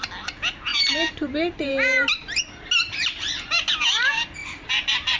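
Pet Indian ringneck and Alexandrine parakeets calling and chattering: a quick run of short, loud calls that rise and fall in pitch.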